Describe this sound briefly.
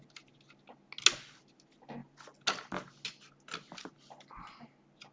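Irregular small clicks and scratches of fingers and a small screwdriver working on the parts inside an opened mini PC.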